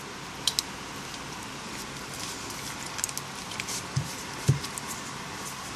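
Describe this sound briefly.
Light plastic clicks and taps as a BlackBerry Z10's back housing is pressed down and snapped into place on the phone body, with finger handling in between; the clicks come irregularly, a few louder ones standing out.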